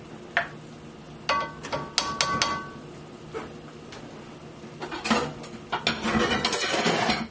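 Cookware being handled on a stovetop: scattered clinks and knocks, a few of them ringing like metal, about two seconds in, then a louder noisy stretch of rattling and scraping from about six to seven and a half seconds.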